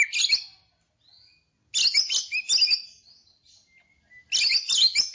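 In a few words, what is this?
shama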